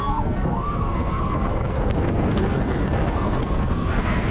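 Roller coaster train rushing along the steel track, heavy wind buffeting the microphone. There are a few short high-pitched wails in the first second and a half.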